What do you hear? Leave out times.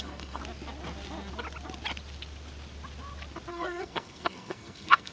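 Flock of free-range hens clucking as they peck at feed on the ground.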